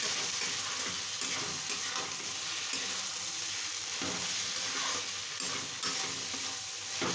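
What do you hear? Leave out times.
Sliced onions and spices frying in oil in a kadhai, sizzling steadily as they brown, while a metal spatula stirs and scrapes them.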